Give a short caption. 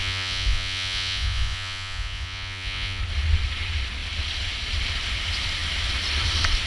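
Wind buffeting the microphone over the steady hiss of skis sliding on snow.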